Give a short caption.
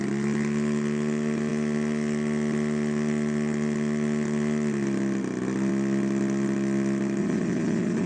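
The 111cc two-stroke gasoline engine of a large-scale Extra 300L model airplane running on the ground while held in place.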